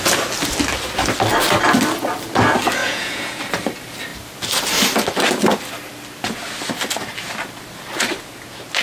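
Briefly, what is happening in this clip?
Books being set down and stacked on a freshly glued board as weights.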